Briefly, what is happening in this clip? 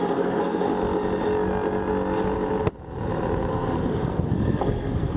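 BP-Pro pitching machine's electric throwing-wheel motor running steadily.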